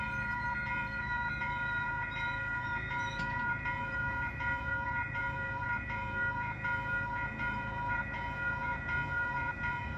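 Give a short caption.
Level crossing warning bells ringing in a fast, even rhythm.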